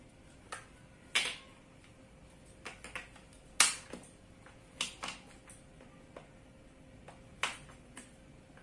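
Large plastic toy building bricks clicking and knocking as they are handled and pressed together: a dozen or so sharp, irregularly spaced clicks, the loudest about three seconds in.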